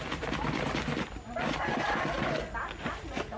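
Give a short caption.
Tamarind pods and sugar rattling and swishing inside a lidded plastic box, shaken in repeated bouts to coat the fruit evenly with sugar. A rooster crows in the background.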